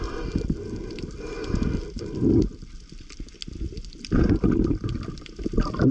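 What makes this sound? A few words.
water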